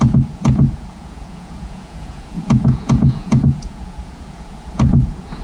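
Small push buttons on a FOOKOO rear-view camera monitor clicking as they are pressed to step through its settings menu: three quick clicks at the start, a run of four or five about three seconds in, and one or two more about five seconds in.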